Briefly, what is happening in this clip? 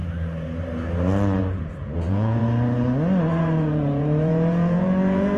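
Opel Kadett GSI's four-cylinder engine revving hard as the car is driven through a slalom course.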